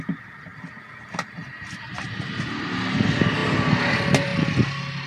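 A road vehicle passing by, its sound swelling to a peak and then fading. Two sharp clicks come along with it, about a second in and again near the peak.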